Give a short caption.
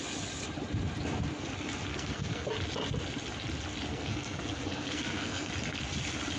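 Marinated chicken and onions sizzling in hot oil in a karahi as they are stirred.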